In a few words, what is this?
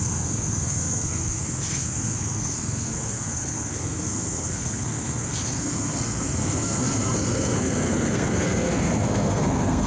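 vehicle engine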